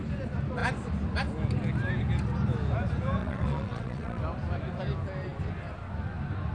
Occupy Brussels, Avenue du Roi Albert II, the Feminists
City of Brussels, Belgium, 15 October 2011, 14:27